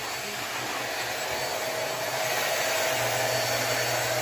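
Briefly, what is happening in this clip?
Corded stick vacuum cleaner running steadily, its motor giving a constant whine over the rush of air.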